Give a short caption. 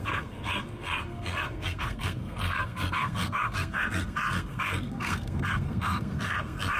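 Pit bull whining in quick repeated cries.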